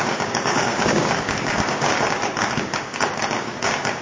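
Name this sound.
firecrackers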